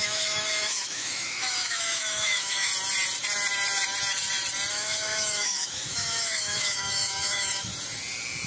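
Handheld electric rotary tool running, its small spinning abrasive head scrubbing black burn residue off a circuit board. The motor's whine wavers and dips in pitch under load, with a scratchy scrubbing hiss on top that stops briefly twice, about a second in and again about five and a half seconds in, and eases near the end.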